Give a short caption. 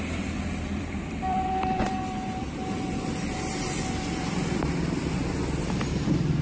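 Steady rumble of road traffic, with vehicle horns honking.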